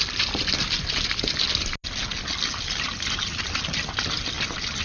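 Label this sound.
shower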